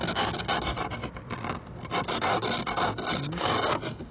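Plastic snow brush and ice scraper scraping ice off a car windshield in quick repeated strokes, plastic grating over frozen glass.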